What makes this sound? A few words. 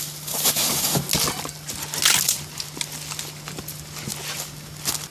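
campfire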